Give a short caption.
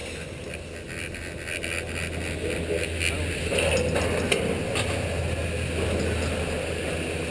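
Wind buffeting the microphone on a moving chairlift.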